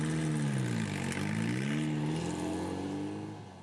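Race car engine revving: its pitch drops over the first second, climbs again, holds, then fades out near the end.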